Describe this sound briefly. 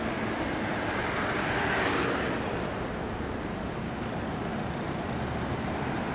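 Diesel engine of a 1987 Isuzu P-LV314N route bus, its 6QA2 engine, running as the bus moves along the street, mixed with the noise of road traffic. The level swells a few times.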